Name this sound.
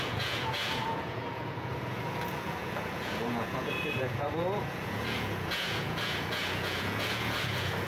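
vehicle horn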